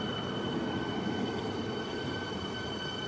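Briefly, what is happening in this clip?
Siemens Nexas electric suburban train pulling into the platform and slowing as its carriages pass close by, with the wheels rumbling on the rails.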